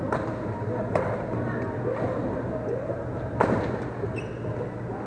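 Badminton racket hits on a shuttlecock in a doubles rally: three sharp cracks, the loudest a little past halfway, over a steady murmur of voices in the hall.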